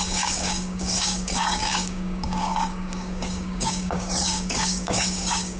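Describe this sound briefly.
Niger seeds dry-roasting in a pan, stirred with a spatula: repeated scraping, rustling sweeps of the seeds across the pan.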